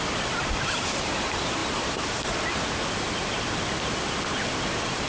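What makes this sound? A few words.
ambience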